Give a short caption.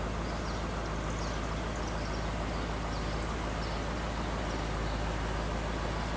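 The 1959 Ford Fairlane 500 Skyliner's 352 V8 idling steadily while the retractable hardtop mechanism lifts the rear deck lid.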